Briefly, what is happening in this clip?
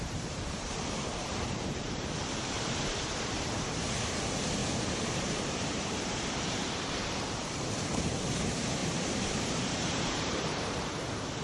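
Shallow beach surf washing and foaming around the legs, with waves breaking and rushing in a steady wash, and wind on the microphone.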